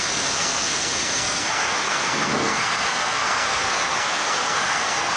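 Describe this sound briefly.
Steady rushing background noise on a Boeing 787 flight deck in cruise, the hiss of air flowing around the cockpit.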